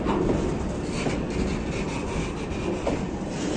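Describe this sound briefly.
Empty freight flat wagons of a long goods train rolling slowly past on freshly relaid track, with a steady rumble of wheels on rail.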